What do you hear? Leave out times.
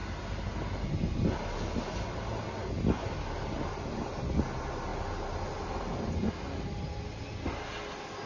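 Numatic George vacuum cleaner running, a steady rushing hiss of suction at its stainless steel wand as it pulls in clumps of fur, broken by a few sharp knocks.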